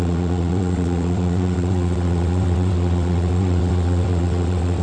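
Aircraft engine drone heard from inside the cabin: a loud, steady low hum with a stack of overtones that holds an even pitch throughout.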